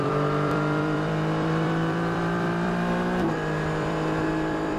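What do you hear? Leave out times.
A 2021 Yamaha MT-09's 890 cc three-cylinder engine through its stock exhaust while riding.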